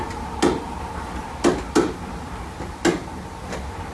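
About six short, sharp clicks at uneven intervals: a stylus or pen tip tapping against a touchscreen display while words are handwritten on it.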